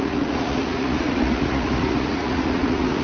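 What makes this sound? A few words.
traffic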